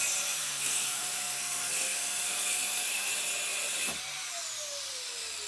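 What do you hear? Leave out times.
Sliding mitre saw cutting an oak board.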